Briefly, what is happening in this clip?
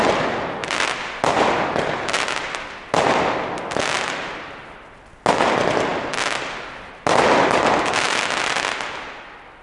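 Weco Sky Artist 19-shot firework battery firing.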